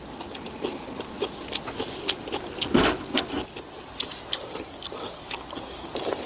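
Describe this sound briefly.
Eating sounds at close range: chewing and mouth smacking, with irregular small clicks and taps of chopsticks, spoons and clam shells.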